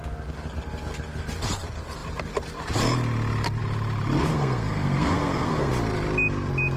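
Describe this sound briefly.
1997 Arctic Cat ZR600 snowmobile's two-stroke twin engine running as it is ridden.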